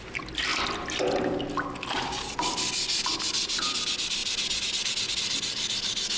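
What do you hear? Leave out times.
A sponge scrubbing a Damascus steel hatchet head in a metal tray of liquid.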